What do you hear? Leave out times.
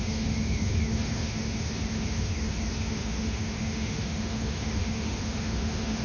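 Gravity-feed spray gun hissing steadily as it atomises paint onto a car hood.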